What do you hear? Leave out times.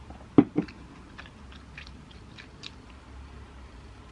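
Close-up eating of glazed fried chicken: scattered crunchy bites and chewing.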